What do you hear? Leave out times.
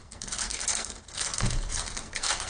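Trading cards and foil pack wrappers being handled.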